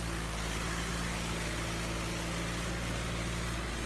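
John Deere 5310 tractor's diesel engine running steadily under heavy load, pulling in a tractor tug-of-war with its rear tyres digging into the dirt.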